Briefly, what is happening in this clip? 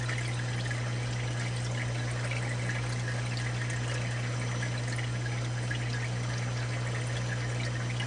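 Water trickling and splashing in a saltwater aquarium sump, steady throughout, over a constant low hum.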